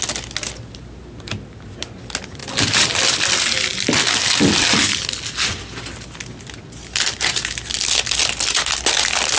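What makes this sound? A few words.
card pack wrapper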